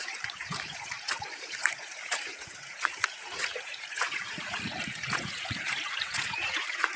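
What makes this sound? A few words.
running water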